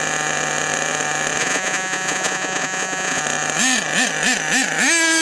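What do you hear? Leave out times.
Nitro RC monster truck's small glow-fuel engine revving up and down as the truck drives.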